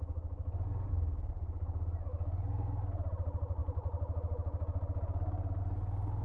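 Hero Xtreme 125R's single-cylinder engine running as the motorcycle is ridden: a steady low pulsing that grows a little louder about half a second in.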